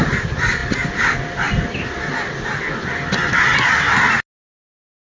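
Crows cawing repeatedly, several short calls a second, running into a longer drawn-out call before the sound cuts off abruptly about four and a half seconds in.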